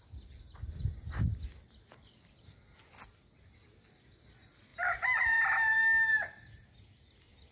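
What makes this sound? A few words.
rooster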